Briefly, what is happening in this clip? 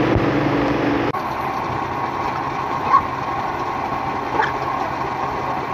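A steady machine hum with a couple of sharp clicks.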